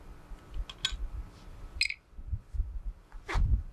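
Light clicks and handling sounds as a plastic pen-style TDS meter is uncapped and dipped into a glass of water, over an uneven low rumble, with a dull thump near the end.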